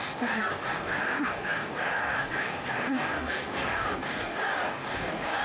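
A man breathing hard in quick, noisy breaths, about two a second, through an open mouth, with a few short low grunts in his throat.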